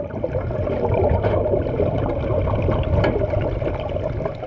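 Muffled underwater noise picked up by a GoPro inside its waterproof housing: a steady low rumble and rush of moving water with scattered small crackles of bubbles.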